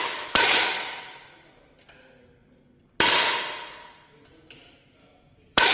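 Air rifles fired on an indoor 10-metre range: four sharp cracks, the first two in quick succession, each dying away in the hall's echo over about a second.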